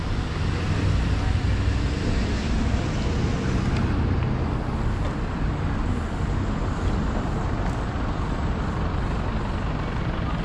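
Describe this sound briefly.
Street traffic.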